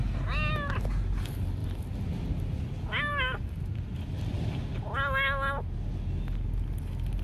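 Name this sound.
cat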